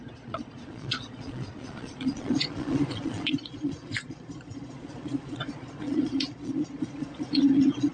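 Close-up eating sounds of a man chewing a handful of rice and tilapia fish curry: wet mouth clicks and lip smacks scattered about once a second, the loudest right at the start as the food goes in, over a soft chewing murmur.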